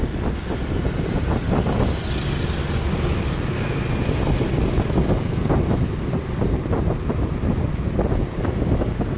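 Scooters and motorbikes riding past in a slow-moving crowd, engines running, with wind rumbling on the microphone of a moving rider.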